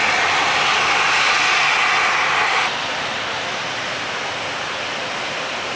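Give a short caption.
Fokker 50 turboprop engines running as the aircraft taxis close by: a steady propeller hum with a loud turbine whine.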